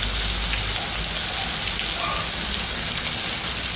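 Chicken sizzling in hot oil in a stainless steel frying pan as tomato sauce is squeezed over it: a steady hiss with scattered crackles and one sharper pop about two seconds in.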